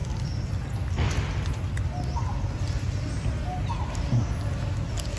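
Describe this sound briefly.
Outdoor forest ambience: faint bird calls repeating over a low steady rumble.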